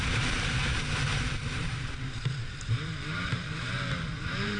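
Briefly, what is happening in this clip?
Lynx Rave RE 850 E-TEC snowmobile's two-stroke twin engine under way, its pitch rising and falling again and again as the throttle is opened and eased, over steady track and wind noise. Heard from a helmet-mounted camera.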